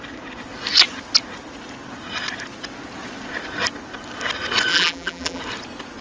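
Budgerigar chattering softly with scattered clicks and brief chirps, two sharper clicks coming about a second in.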